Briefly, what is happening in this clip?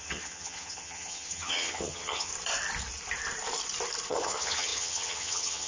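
Marinated chicken pieces deep-frying in hot oil in a pan: a steady sizzle with frequent small crackles and pops.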